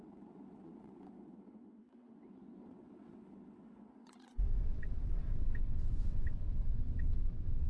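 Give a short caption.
Tyre and road rumble heard inside a Tesla Model Y's cabin as it drives. Part way through.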